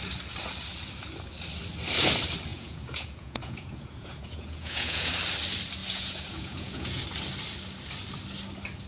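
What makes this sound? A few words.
palm fronds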